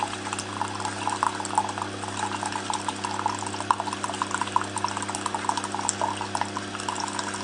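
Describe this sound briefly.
A Keurig K-Duo brewing a pod cup: a thin stream of coffee pours and splashes steadily into a ceramic mug over the low hum of the brewer's pump.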